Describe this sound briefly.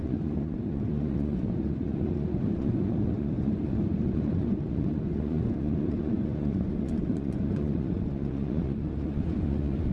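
Boeing 737-800 landing, heard from inside the passenger cabin.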